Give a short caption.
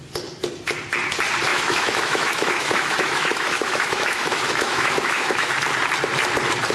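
Audience applauding.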